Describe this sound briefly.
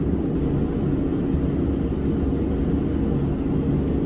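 Steady low hum of a running machine, with one constant tone in it and no change in level.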